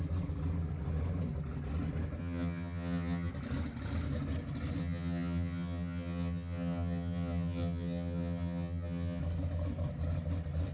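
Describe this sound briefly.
First-generation Chevrolet Camaro drag car's V8 engine idling steadily as the car rolls toward the line.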